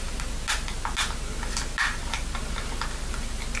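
Fingernails picking at the tape on a plastic powder blush case to open it: a few sharp clicks, three clearer ones in the first two seconds, with fainter ticks between.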